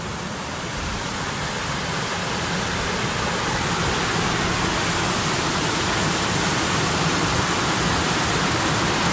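Water pouring over a small wooden weir: a steady rushing that grows louder over the first few seconds, then holds.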